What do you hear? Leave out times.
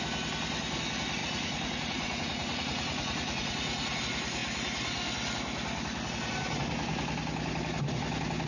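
Homemade bandsaw sawmill running steadily, its blade ripping lengthwise through a teak log.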